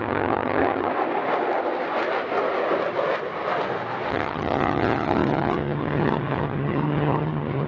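F-35B fighter jet's single F135 turbofan engine, loud and steady as the jet flies past, cutting in suddenly at the start. A deeper rumble builds in about two-thirds of the way through.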